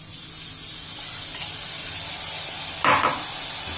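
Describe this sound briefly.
Boondi batter dripping through a perforated ladle into hot oil.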